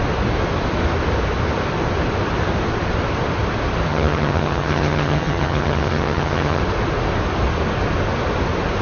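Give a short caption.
Steady rushing of flowing river water, an even hiss with no rhythm.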